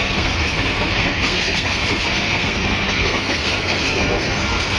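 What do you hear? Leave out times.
Steady rushing noise of a passenger train running at full speed, heard at an open carriage door: wheels running on the rails and air rushing past the opening.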